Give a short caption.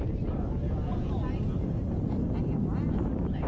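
Steady rush of wind and rumble of a moving aerial cable car, with passengers' voices talking over it.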